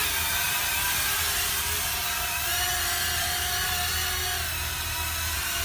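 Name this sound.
drone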